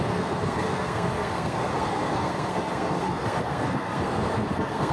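Passenger express train running at speed on the rails, heard from inside a coach: a steady rumble of wheels and track with rushing noise over it.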